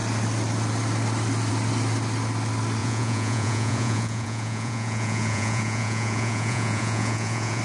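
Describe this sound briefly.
John Deere 630 combine harvester running steadily under load while cutting and threshing grain, its 95 hp Perkins diesel engine giving a strong steady low drone, with a few thin steady higher tones and machinery noise over it.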